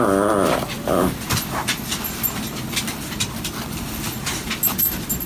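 A dog whining: a wavering whine of about a second at the start, then a shorter, fainter one. Faint ticks of fabric and pins being handled follow.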